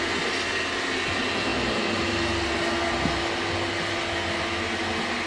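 iRobot Roomba 691 robot vacuum running: the steady whir of its suction motor and brushes as it cleans along the wall edge, at an even level throughout.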